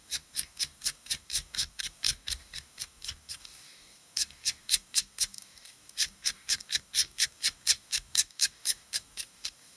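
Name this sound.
velcro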